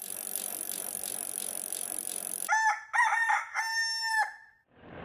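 A steady hiss of background noise, then a rooster crowing about three seconds in: a few short pitched notes ending in one long held note. A low steady hum starts near the end.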